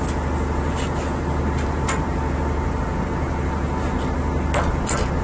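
Steady low mechanical hum, like a running engine, with a few sharp clicks, the last two close together.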